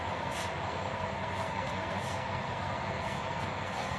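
Concrete mixer truck's diesel engine running steadily while its drum discharges concrete down the chute, with a steady mid-pitched whine over the low rumble and a few short hisses.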